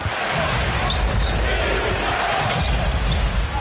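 Basketball game crowd noise: a steady arena murmur with a ball being dribbled on the hardwood court.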